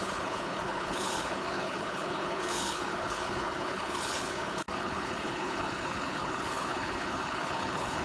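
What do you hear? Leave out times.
Komatsu excavator's diesel engine running steadily.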